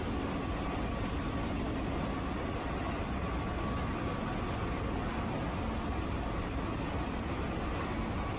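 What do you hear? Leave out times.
Keihan Electric Railway limited express train running at speed, heard from inside the carriage: a steady rumble of wheels on rail, with a faint high whine that comes and goes.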